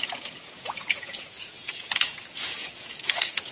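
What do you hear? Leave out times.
Swamp water splashing and sloshing as a hooked climbing perch (betok) struggles at the surface.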